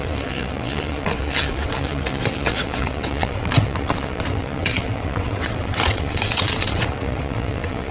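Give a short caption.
Yu-Gi-Oh trading cards being handled and flipped through by hand: faint, irregular rustles and flicks of card stock, over a low steady hum.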